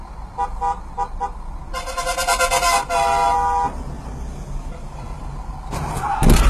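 Car horns honking in traffic: a few short toots about half a second in, then a long held honk of over a second, with another horn after it. Near the end comes a loud, low, noisy thump and rumble.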